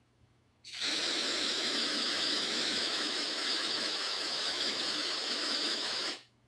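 Aqua Net aerosol hairspray can spraying in one long, steady hiss of about five seconds, starting about half a second in and cutting off sharply.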